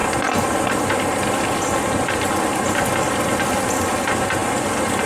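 Footsteps on a sandy, needle-strewn trail: faint crackling ticks roughly every half second, slightly louder about half a second in, over a steady outdoor hiss.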